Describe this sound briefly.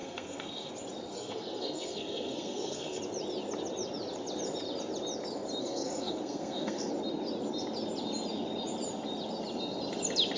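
Many small songbirds chirping and calling, short high notes coming throughout.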